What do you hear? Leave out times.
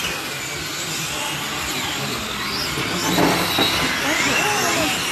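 Electric 4S radio-control GT cars racing, their motors whining, the pitch rising and falling as they speed up and slow down through the corners.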